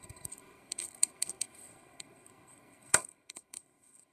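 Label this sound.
soldering iron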